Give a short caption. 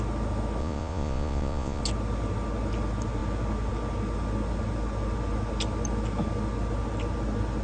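Air-conditioning unit running with a steady, even hum, a few faint steady tones riding on it. Faint scattered clicks and smacks of spaghetti being eaten close to the microphone come over it.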